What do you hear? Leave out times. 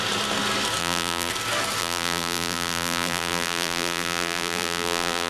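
Toy electric trains running on three-rail tinplate track: a steady whir of the locomotive motors and gearing, with the clatter of wheels on the metal rails.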